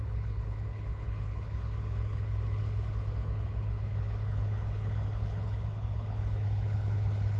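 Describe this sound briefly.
Diesel engines of excavators, a bulldozer and dump trucks running together in a steady low drone.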